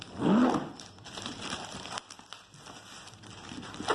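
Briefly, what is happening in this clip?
Plastic courier mailer and bubble wrap crinkling and tearing as they are slit with a pocket knife and pulled off a shoebox, with irregular crackles throughout.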